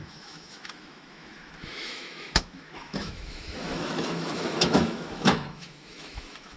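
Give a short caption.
Clicks and knocks from an RV's outdoor-kitchen hatch and mini fridge door being opened and handled, with two longer stretches of handling noise in between.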